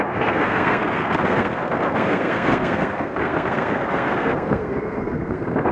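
Wind buffeting a rider-mounted camera's microphone on a fast road-bike descent: a steady, gusty rush.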